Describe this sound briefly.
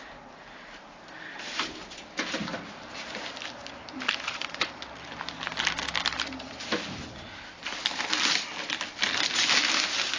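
Plastic bags and snack packaging rustling and crinkling, with cardboard cracker boxes being picked up, shifted and knocked together as the discarded food is rummaged through.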